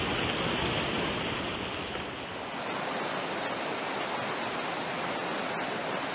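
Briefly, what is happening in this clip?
Steady rush of a fast-flowing mountain stream pouring white over rocks.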